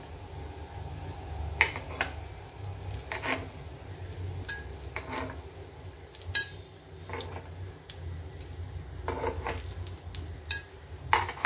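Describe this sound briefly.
A metal spoon clinking and scraping on a non-stick appe pan as cooked appe are scooped out one by one.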